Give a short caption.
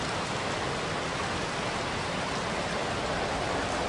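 Steady rain falling, an even dense patter.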